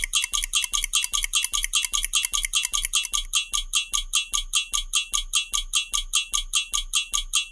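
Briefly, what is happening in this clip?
Mechanical stopwatch ticking in a rapid, perfectly even rhythm.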